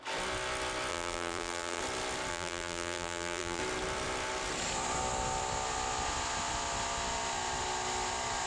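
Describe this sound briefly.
Corded drill with a long masonry bit running under heavy pressure, boring through a workbench's steel plate.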